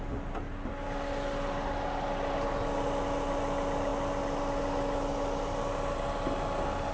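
Toyota Yaris's 1.5-litre 1NZ-FE four-cylinder engine idling smoothly and steadily. About half a second in there is a faint click as the bonnet is released, and from then on the idle is slightly louder and fuller with the bonnet open.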